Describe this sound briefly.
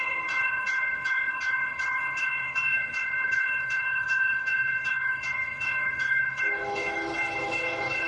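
Grade-crossing bell ringing while an approaching BNSF diesel freight locomotive sounds its air horn for the crossing in the long, long, short, long pattern, the last blast dropping in pitch as it passes.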